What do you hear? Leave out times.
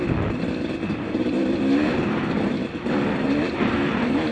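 Dirt bike engine running as the bike rides along a dirt trail, its pitch rising and falling with the throttle, heard close from a helmet-mounted camera.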